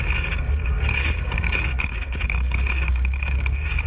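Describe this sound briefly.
ATV engine running steadily while the quad is ridden, with wind buffeting the microphone.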